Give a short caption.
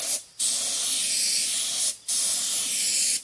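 Compressed-air paint spray gun hissing in short bursts as the trigger is pulled and released.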